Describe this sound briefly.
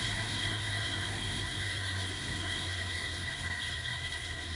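Formula Ford race car's engine running hard on track, heard from the cockpit.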